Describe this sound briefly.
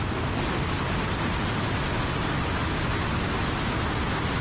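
Waterfall rushing: a loud, steady, even noise of falling water.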